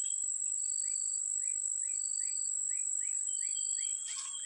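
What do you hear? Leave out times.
Steady high-pitched insect drone.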